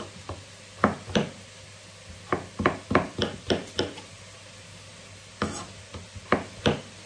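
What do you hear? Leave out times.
Chef's knife chopping a peeled raw potato into small cubes on a cutting board: sharp knocks in quick runs of several strokes, with short pauses between the runs.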